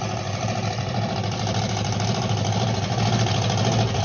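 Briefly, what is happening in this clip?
Monster truck engine revving hard as the truck drives and turns on asphalt.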